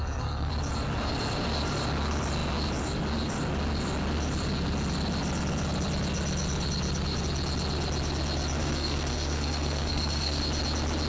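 Diesel generator set's engine running steadily at constant speed, heard up close at the open enclosure. It has just started and is running with no load while it synchronises to the site's solar-diesel hybrid system. A steady high whine runs through the engine noise.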